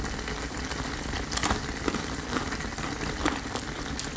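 A can of rice porridge bubbling as it boils on a dry-fuel tablet burner: a steady low bubbling rumble with light crackle, and a few faint clicks.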